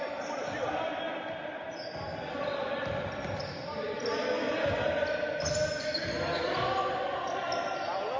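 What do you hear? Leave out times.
Basketball bouncing and players' footfalls on a wooden sports-hall floor during a game, with repeated short thuds, under continuous indistinct shouts and talk from players in the hall.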